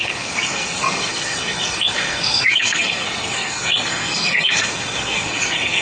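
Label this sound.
bird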